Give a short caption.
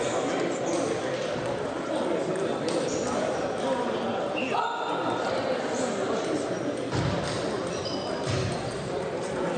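Table tennis balls clicking off bats and tables in rapid, irregular ticks from several games at once, over a steady murmur of voices in the hall.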